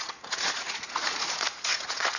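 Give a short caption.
Aluminium foil crinkling and crackling as gloved hands peel it open from around a wrapped pork loin: a dense, irregular run of crackles.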